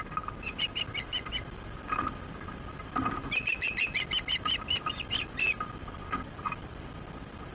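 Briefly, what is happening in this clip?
Ospreys calling on the nest: bouts of short, high-pitched chirps.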